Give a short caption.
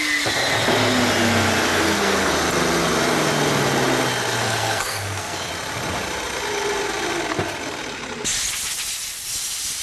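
Electric angle grinder grinding the tip of a Harley Panhead rocker arm to correct its geometry for a high-lift cam, its motor whining at a steady pitch with a grinding hiss.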